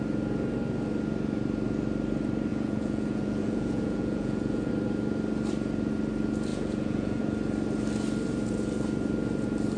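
A motor running steadily: an even low hum with a thin constant high tone above it, and a few faint scratchy sounds about halfway through and again near the end.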